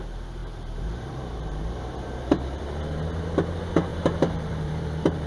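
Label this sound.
vehicle engine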